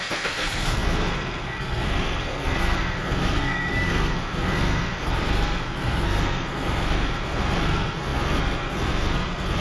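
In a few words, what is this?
car engine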